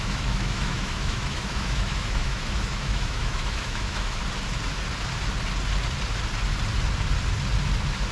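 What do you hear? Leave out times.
Heavy rain falling steadily in a thunderstorm.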